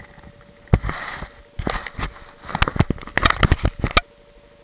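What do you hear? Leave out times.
Handling noise from a small action camera being moved and fumbled with.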